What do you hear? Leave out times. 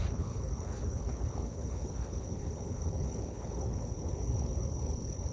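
Night insects trilling in a steady high, thin tone that breaks off briefly now and then, over a continuous low rumble.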